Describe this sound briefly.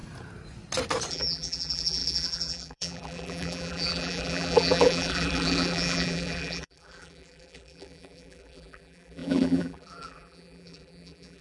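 Birds chirping now and then over scattered knocks and clinks of cooking utensils handled around a clay pot.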